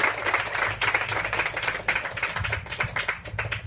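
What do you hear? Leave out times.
Audience applauding.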